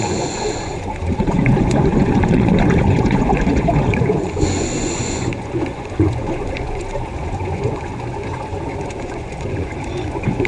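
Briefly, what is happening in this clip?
Scuba diver breathing from a regulator, heard through an underwater camera housing.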